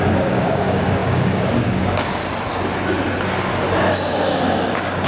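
Badminton rackets striking the shuttlecock during a doubles rally: three sharp hits, one a little over one and a half seconds in and two close together near the end, over a steady hum of the hall.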